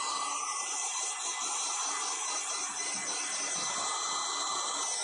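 Hand-held hair dryer blowing steadily on hair set in rollers, a rushing hiss with a faint steady motor hum. About five seconds in there is a short thump, and the blowing gets quieter after it.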